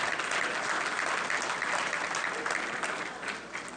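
Congregation applauding: a crowd of hands clapping that thins out and dies away over about four seconds.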